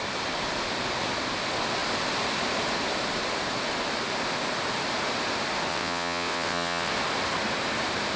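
Steady roar of ocean surf breaking, an even rushing noise with no separate crashes standing out.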